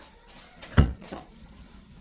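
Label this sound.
scissors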